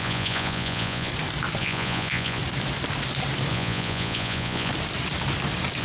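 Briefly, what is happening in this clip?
Light rain pattering on a wet wooden deck: a steady hiss with scattered small drip ticks.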